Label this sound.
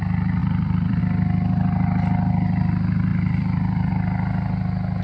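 car engine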